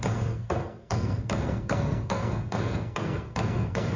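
Claw hammer driving the nails of a plastic nail-on electrical box into a wooden stud: a steady run of quick blows, about three a second, with a short pause about a second in.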